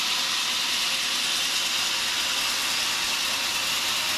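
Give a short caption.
Sawmill band saw cutting lengthwise through a large mahogany log: a steady, even hiss of the blade in the wood over the running machine, unbroken throughout.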